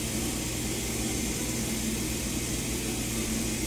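Kitchen sink faucet running into a cooking pot, filling it with water: a steady rushing hiss.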